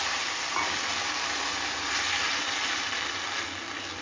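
Wet ground onion, garlic, ginger, chilli and tomato paste sizzling in hot oil in a wok as it is stirred with a wooden spatula: the water in the paste is hitting the hot oil. It is a steady hiss that eases off a little near the end.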